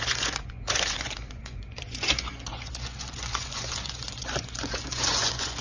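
Plastic bags crinkling and rustling as packaged radio accessories are handled, with a few light clicks.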